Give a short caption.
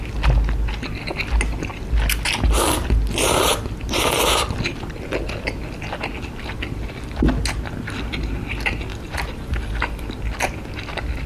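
Close-miked eating of chewy noodles in spicy broth: steady wet chewing throughout, broken by about six loud slurps, the last three coming in quick succession.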